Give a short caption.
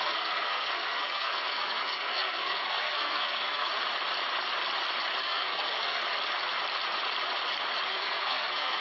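Portable sound machine giving out a steady, even rushing noise.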